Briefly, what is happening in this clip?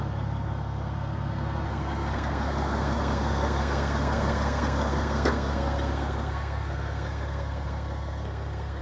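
Diesel engine of a 2006 Kenworth T600 truck tractor idling steadily, a deep even hum.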